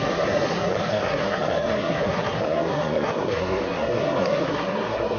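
Outboard engines of T-550 class racing boats running at high revs out on the water. It is a steady whine that wavers in pitch, with a brief dip and rise about three and a half seconds in.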